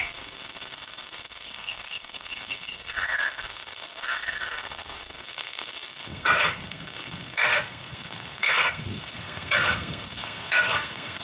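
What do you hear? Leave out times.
Eggs sizzling as they fry on a large flat open pan.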